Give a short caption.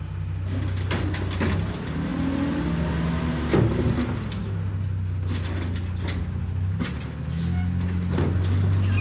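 Automated side-loading garbage truck working at the curb: its engine runs steadily, speeding up and slowing down in steps as the lifting arm works, with several sharp clanks and knocks.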